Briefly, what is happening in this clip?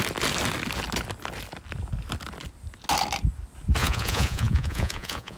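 Ice cubes being handled and dropped by hand into titanium camping mugs: rustling and crunching of ice, with sharp knocks of ice against the metal.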